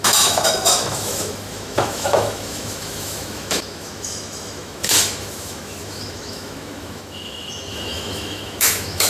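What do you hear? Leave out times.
Irregular clinks and knocks of kitchen things being handled and set down on a stone countertop during wiping, such as glass oil bottles and the burner parts of a glass-top gas stove.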